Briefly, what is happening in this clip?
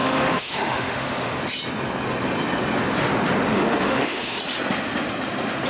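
Double-stack intermodal well cars of a freight train rolling past at close range.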